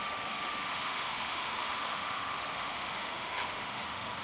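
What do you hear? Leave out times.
A small engine running steadily at a constant low hum.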